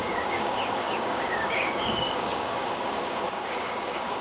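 Several short, faint bird chirps in the first half over a steady background hiss.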